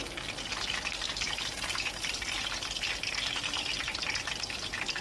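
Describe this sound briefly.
Tempura-battered mangrove snapper fillets sizzling and crackling steadily in hot oil in a frying pan.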